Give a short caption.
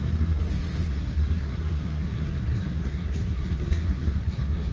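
Slow-moving freight train of covered hopper cars rolling past, a steady low rumble of wheels on rail, heard from inside a car.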